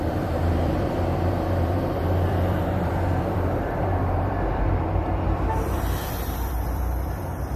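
MBTA Commuter Rail passenger coaches rolling past close by, a steady rumble of steel wheels on the rails with a low hum underneath.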